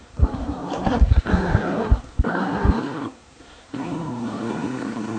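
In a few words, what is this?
dog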